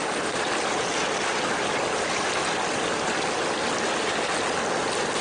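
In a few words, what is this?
water waves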